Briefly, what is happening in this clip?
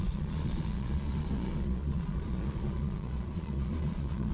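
Loaded coke hopper cars of a freight train rolling past, a steady low rumble with wheels clacking over the rail joints.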